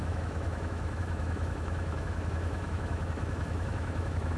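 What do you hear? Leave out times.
ATV engines idling.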